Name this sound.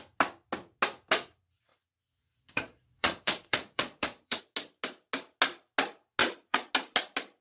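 mallet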